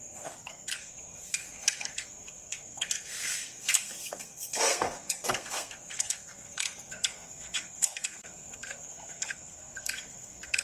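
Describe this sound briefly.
Scattered metallic clicks and clinks of hand tools and bolts on the injection pump drive gear and timing-gear housing of a Mitsubishi 4D32 diesel as the pump is fastened.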